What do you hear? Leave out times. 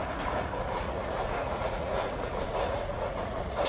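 Outdoor background noise: indistinct voices and a steady low rumble.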